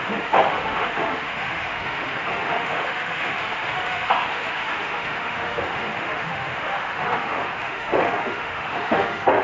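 Fire truck engine running at close range, a steady, even rumble and hiss, with a few brief voices over it.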